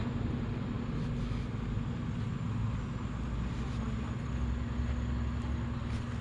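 Road traffic: cars and a bus driving past, a steady low rumble of engines and tyres with a constant hum underneath.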